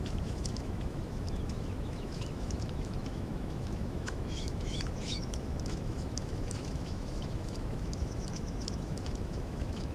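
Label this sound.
bird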